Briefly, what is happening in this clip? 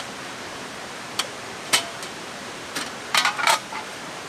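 A steady rushing noise, like running water.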